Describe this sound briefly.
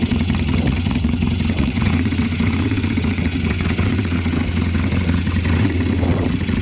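Norton motorcycle engine running steadily, held at a fast idle.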